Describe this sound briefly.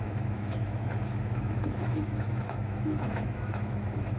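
Silicone spatula stirring milk in an aluminium pot, scraping and tapping the pot now and then, over a steady low hum.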